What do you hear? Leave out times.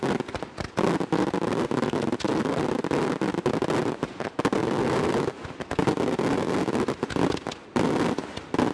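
Daytime fireworks battery of multi-break salute shells firing close by: a dense, unbroken barrage of loud bangs from shells bursting overhead and launching from the mortars.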